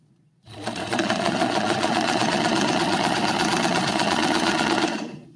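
Electric sewing machine stitching at a steady high speed, a fast, even mechanical rattle of the needle. It starts about half a second in and fades away near the end.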